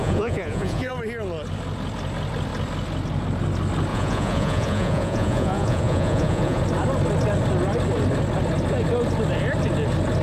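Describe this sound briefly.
Ford F-350 turbo-diesel pickup idling steadily.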